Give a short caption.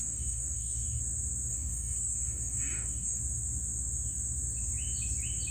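Outdoor evening ambience: a steady high-pitched insect chorus trilling without a break.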